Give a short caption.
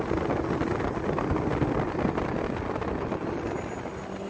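Hyundai Genesis Coupe driving past.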